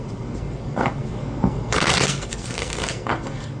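Tarot cards being shuffled by hand: a few short riffling rustles, the loudest and longest about two seconds in.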